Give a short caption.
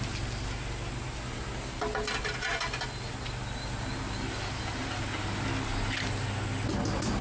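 Rubber mallet knocking ceramic floor tiles down into a wet cement bed, in several bursts of quick taps with pauses between them.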